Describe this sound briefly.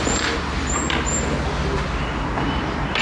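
Steady outdoor background noise with a few light clicks and knocks as antenna hardware is handled on a tripod.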